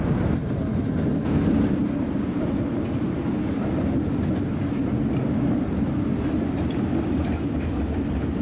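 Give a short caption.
Trams running on street track, a continuous rumble with scattered clicks of the wheels over the rails.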